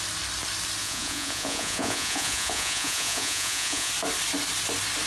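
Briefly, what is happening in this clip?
Chicken pieces sizzling in hot oil in a non-stick frying pan.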